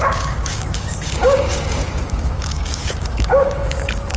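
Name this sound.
dog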